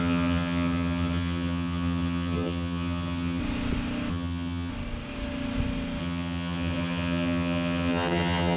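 C-130 Hercules turboprop engines running steadily on the ground, a constant hum with a high whine above it. Near the end a louder rushing noise takes over.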